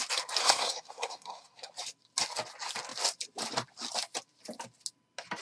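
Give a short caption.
Foil wrappers of Panini Contenders football card packs rustling, crinkling and tearing as packs are ripped open by hand.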